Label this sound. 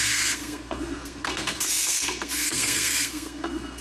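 pneumatic machine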